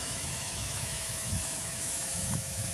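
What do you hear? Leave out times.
High-pressure washer jet spraying water onto a truck's painted metal cab and chassis: a loud, steady hiss, over a constant hum from the washer's pump.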